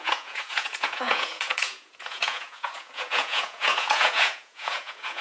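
Cardboard box and plastic tray of a gel nail polish set being handled: a run of scraping and rustling as the tray slides out of its card sleeve, broken by two short pauses.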